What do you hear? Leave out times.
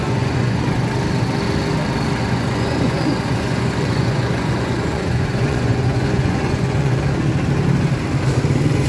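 Busy street traffic heard from a motorcycle moving through it: a steady motorcycle engine hum among other motorcycles and auto-rickshaws, with the murmur of people's voices.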